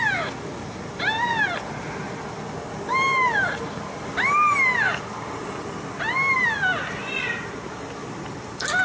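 Newborn Ragdoll kittens mewing: about six thin, high cries, each rising and then falling in pitch, one every second or two.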